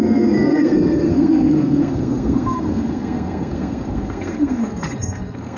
Soundscapes > Urban
final tram 20
finland, hervanta, tram